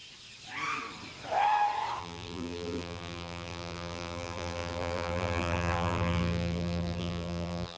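Motorcycle engine running as the bike rides past, a steady drone that grows louder to a peak and cuts off suddenly near the end. A couple of short calling voices come before it, near the start.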